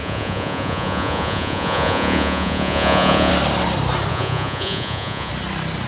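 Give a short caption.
A motor vehicle passing by.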